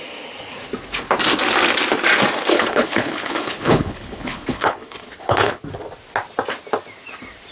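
A small plastic bottle of Zap-a-Gap super glue being handled and opened: a steady scraping for about a second, then rustling and a run of sharp plastic clicks, the loudest about five seconds in.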